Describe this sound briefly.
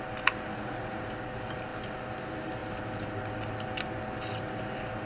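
Eating sounds: scattered light clicks and taps of forks on plates and of chewing chicken feet and spaghetti.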